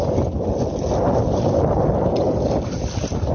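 Steady wind buffeting the microphone, over choppy water splashing against a kayak hull.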